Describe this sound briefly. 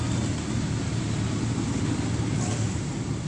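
Many motorcycle engines running together as a procession of bikes rides past.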